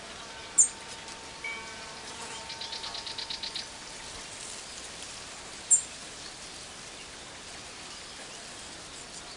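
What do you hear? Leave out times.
Birds chirping.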